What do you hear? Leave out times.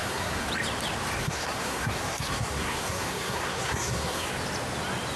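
Outdoor birdsong over a steady hiss.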